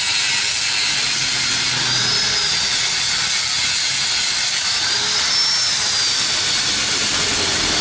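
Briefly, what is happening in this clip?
Angle grinder grinding a welded motorcycle muffler smooth, its high whine dipping and rising as the disc bites into the metal.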